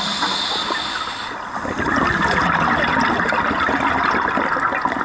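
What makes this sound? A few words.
scuba regulator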